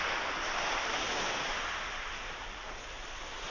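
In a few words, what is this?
ocean waves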